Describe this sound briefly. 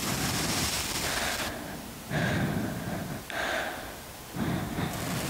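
Fingers scratching and rubbing a person's scalp and hair in slow strokes.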